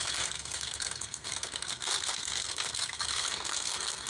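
Plastic bag of diamond-painting drills crinkling and rustling in the hands, a steady run of small crackles, as fingers work to find the bag's opening.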